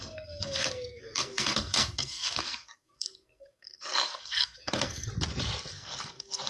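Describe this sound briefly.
Plastic DVD case being handled and opened by hand: scattered clicks, knocks and rustling scuffs.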